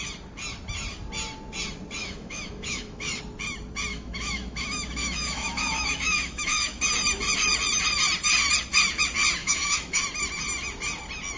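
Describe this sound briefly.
A flock of birds squawking in a dense, rapid chatter as they fly over.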